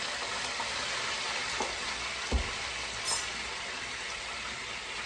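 Broccoli rabe and garlic sizzling in hot olive oil in a skillet, a steady frying hiss. A short knock about two and a half seconds in.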